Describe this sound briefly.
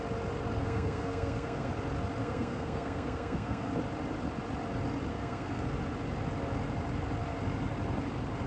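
High-clearance farm tractor's diesel engine running steadily.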